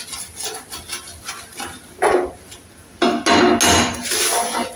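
A sponge scrubbing cleaning paste over a gas stove top, with a short loud clatter of metal knocks about three seconds in as it works around a burner and its pan support.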